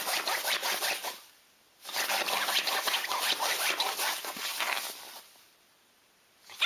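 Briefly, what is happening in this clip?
Dog whimpering and yipping in rapid, muffled bursts.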